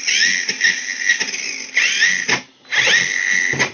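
Brushless motor and drivetrain of an RC4WD Miller Motorsports Rock Racer, wheels spinning in the air, revved in high gear in short throttle blips: a whine that rises in pitch with each blip. It cuts off sharply twice, about two and a half seconds in and near the end, as the full drag brake stops the motor on letting off the throttle.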